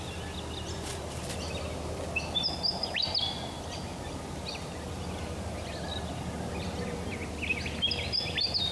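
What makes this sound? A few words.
bird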